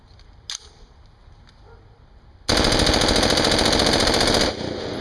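An AR-style carbine firing one sustained burst of full-auto fire that lasts about two seconds, with the sound dying away after it stops. A single sharp click about a second in comes as a fresh magazine is loaded into the rifle.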